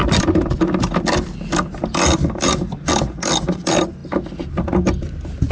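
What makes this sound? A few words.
ratchet wrench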